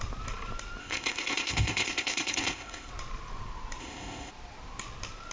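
A rapid burst of paintball marker fire, about twenty shots in a second and a half, starting about a second in, with scattered single paintball shots around it. Underneath, a distant siren wails slowly up and down.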